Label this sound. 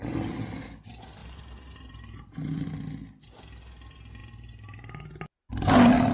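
animals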